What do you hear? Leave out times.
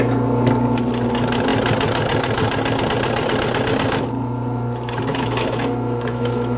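Industrial sewing machine stitching a seam through upholstery vinyl and fabric.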